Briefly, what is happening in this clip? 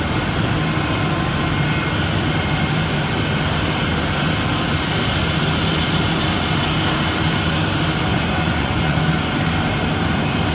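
Four-colour paper printing machine running steadily, a constant mechanical whir with a steady low hum as the paper web feeds over its rollers.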